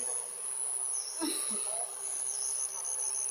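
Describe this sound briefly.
Steady high-pitched drone of insects in the trees.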